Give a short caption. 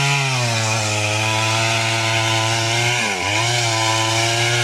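Two-stroke chainsaw running at high revs while cutting through a thick tree trunk.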